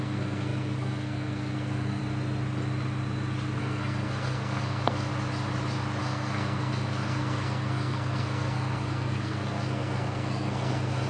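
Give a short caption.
Steady low machine hum with a hiss over it, and a few faint clicks.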